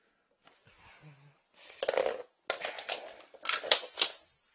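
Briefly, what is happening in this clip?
Handling noise from work under a sink: an irregular run of light clicks and knocks.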